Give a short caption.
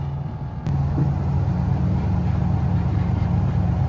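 Subaru flat-four cars running at highway speed alongside, heard from inside a car, with a steady engine drone.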